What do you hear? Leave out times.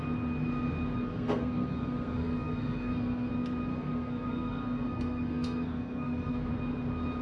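Steady electric hum of a Pit Boss Pro Series upright pellet smoker's fan running, with a couple of short knocks as the smoker's door is handled.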